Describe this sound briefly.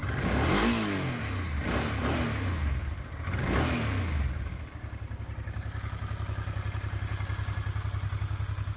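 Honda XL650V Transalp's V-twin engine idling steadily.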